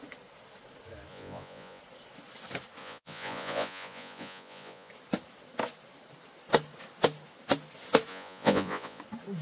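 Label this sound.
knocks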